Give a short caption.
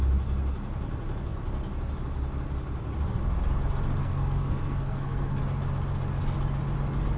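Komatsu DMF11HZ six-cylinder diesel engine of a KiHa 100 railcar pulling the train along and accelerating, heard from inside the passenger car.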